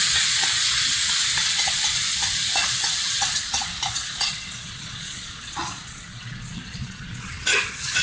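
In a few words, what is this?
wok stir-frying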